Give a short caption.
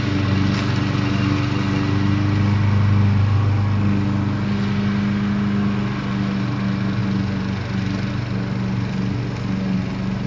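Lawn mower engines running steadily, a continuous drone whose pitch wavers a little as they work, with wind noise underneath.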